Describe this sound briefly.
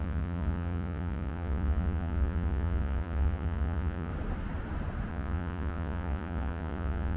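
City street ambience: a steady rumble of road traffic from passing cars.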